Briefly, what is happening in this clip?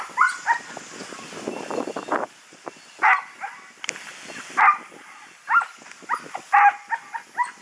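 Working dog barking at cattle as it works the mob.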